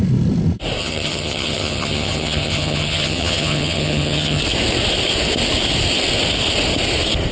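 About half a second in, a low rumble gives way to cross-country skis gliding in groomed classic tracks: a steady swishing hiss of skis on snow with wind on the microphone. Two sharp taps from the poles come through in the second half.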